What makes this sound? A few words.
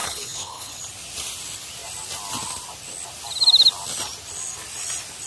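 animal call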